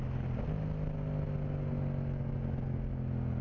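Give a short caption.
Yamaha MT-07's parallel-twin engine through an Akrapovic 2-in-1 carbon exhaust with the baffle removed, heard from the rider's seat while riding.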